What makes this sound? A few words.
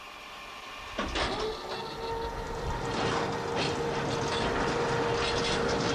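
machine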